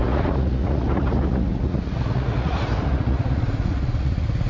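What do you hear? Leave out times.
Motorcycle engine running steadily while the bike rides along a dirt track, with some rumble from the tyres and wind.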